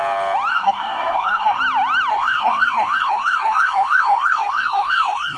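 Police car sirens. They start with a mix of wailing and steady tones, then about one and a half seconds in switch to a fast yelp sweeping up and down about three times a second. The yelp cuts off near the end.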